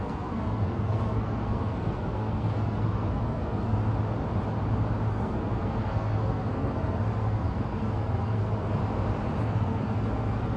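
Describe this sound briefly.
Steady background rumble of city road traffic, with a constant low hum beneath it.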